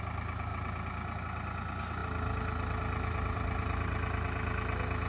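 Sonalika DI 60 tractor's diesel engine running at low revs, getting somewhat louder about two seconds in.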